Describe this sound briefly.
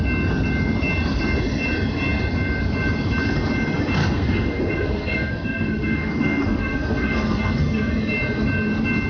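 A long freight train of autorack cars rolling past close by: a steady loud rumble with wheel clatter on the rails. A steady high-pitched ringing tone sits on top of it.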